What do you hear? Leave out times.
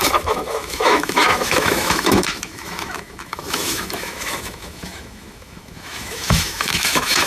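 Handling noises from connecting cables to a cable TV box: irregular clicks, knocks and scrapes of connectors and the plastic case.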